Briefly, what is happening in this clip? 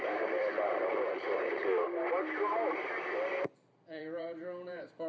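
Galaxy CB radio receiving a garbled, noisy voice transmission that the ear can barely make out.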